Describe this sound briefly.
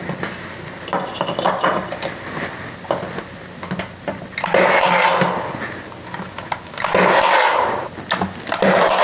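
Cordless pin nailer driving pin nails into thin glued wood strips: about seven short, sharp shots in two groups, with quieter clicks of the strips being handled between them.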